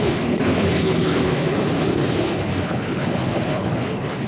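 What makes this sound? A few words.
street traffic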